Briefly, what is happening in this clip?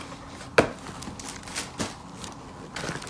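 Grocery items in plastic packaging being set down and moved around on a duvet: scattered crinkles, rustles and soft knocks at irregular moments.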